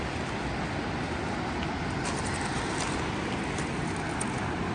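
Tuolumne River rapids rushing in a steady, even roar, with a few faint ticks about two to three seconds in.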